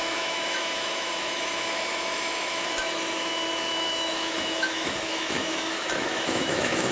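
Electric hand mixer running steadily with a constant motor whine, its twin beaters working cake batter as flour is spooned in.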